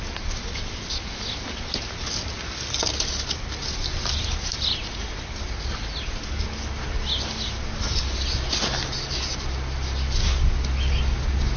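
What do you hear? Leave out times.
Bare tree branches rustling and clicking against each other and the fence stakes as they are woven by hand into a wattle fence.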